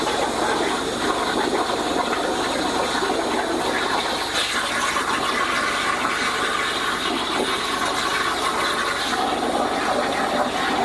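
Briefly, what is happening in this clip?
Hypertherm plasma torch on a CNC plasma table cutting steel plate, the arc running as a steady, unbroken rush of noise.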